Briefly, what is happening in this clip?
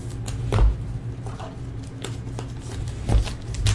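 Hands sorting through a stack of baseball cards: soft slides and light taps of card stock.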